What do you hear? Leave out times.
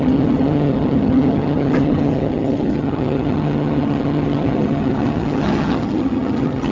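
Mercedes-Benz Citaro G C2 articulated city bus idling at a stop, a steady engine hum with a few short clicks and knocks.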